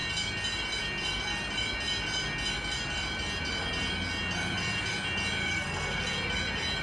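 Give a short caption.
Comeng electric multiple-unit train approaching slowly along the platform, running with several steady high-pitched whining tones over a low rumble. The sound grows a little louder.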